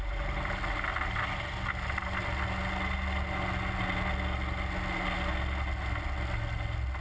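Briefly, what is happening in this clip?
31 hp Mud Buddy HyperDrive surface-drive mud motor running steadily at cruising speed, pushing an aluminum jon boat along.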